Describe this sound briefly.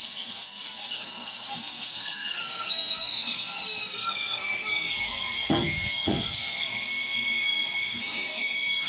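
Angle grinder fitted with a wire brush wheel scrubbing rust off a steel pipe.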